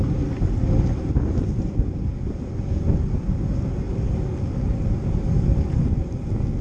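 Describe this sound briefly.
Wind buffeting the microphone of a bike-mounted GoPro Hero 4 Session while cycling, a steady low rumble mixed with tyre noise on the road and occasional small rattles.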